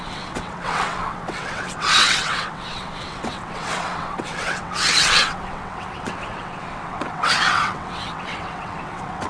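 A man's heavy, forceful breathing during burpees: a loud, breathy exhale about every one to two seconds.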